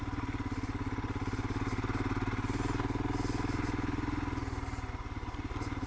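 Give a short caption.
2021 Royal Enfield Himalayan's 411 cc single-cylinder engine running steadily under way, its firing pulses coming as a fast, even beat.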